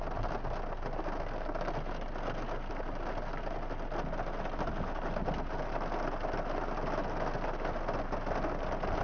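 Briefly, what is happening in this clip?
Steady rain heard from inside a car: a dense, even hiss.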